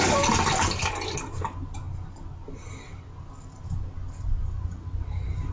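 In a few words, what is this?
water tap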